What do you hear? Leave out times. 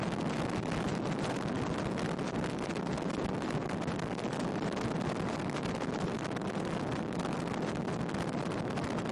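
Steady road and wind noise of a car driving at highway speed, heard from inside the car.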